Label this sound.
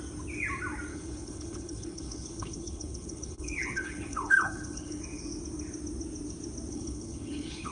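bird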